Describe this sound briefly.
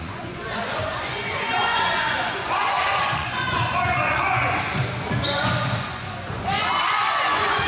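Basketball bouncing repeatedly on a hardwood gym floor during play, with sneakers squeaking and voices calling out across the gym.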